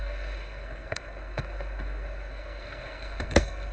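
Computer keyboard keystrokes: a few scattered key clicks, then a quick cluster with one louder key press about three and a half seconds in, over a steady low hum.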